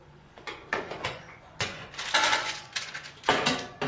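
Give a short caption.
Metal oven tray and wire oven rack clinking and rattling as they are handled.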